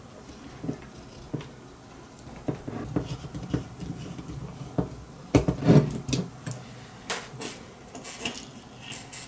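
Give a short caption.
Small metal parts of a radial engine model kit handled and fitted by hand: scattered light clicks and taps.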